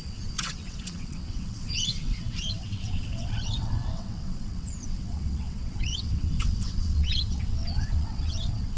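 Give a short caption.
Birds chirping and calling here and there over a steady low rumble.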